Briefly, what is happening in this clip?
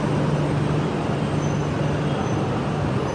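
E6 and E5 series Shinkansen train, coupled, pulling into a station platform and slowing to a stop.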